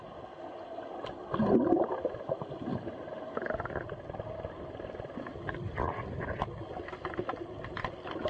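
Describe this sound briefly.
Muffled sound heard from under water in a swimming pool during an underwater hockey game: a steady rush of water and bubbles from the swimmers, with many short sharp clicks and knocks.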